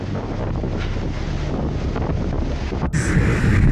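Cyclone-force wind blowing hard and buffeting the phone's microphone in a steady rough rumble. About three seconds in, the audio cuts abruptly to a louder stretch of gusting wind.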